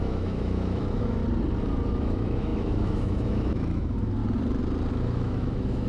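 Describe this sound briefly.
A quad bike's engine running steadily under way, heard close up from the machine being ridden.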